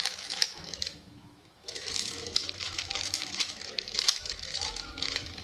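Plastic mirror cube being twisted by hand: a fast run of clicks and clacks as its layers turn, with a short pause about a second in.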